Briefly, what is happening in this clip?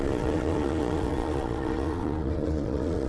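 Small outboard motor running steadily at a constant high speed, pushing an inflatable boat loaded with four people, with water rushing along the hull.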